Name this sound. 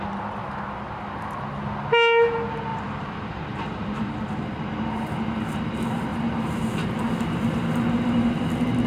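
freight train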